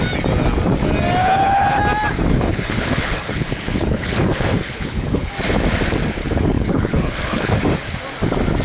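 Wind buffeting the microphone in gusts over choppy sea water washing, loud throughout. About half a second in, a short high-pitched call rises briefly over the wind.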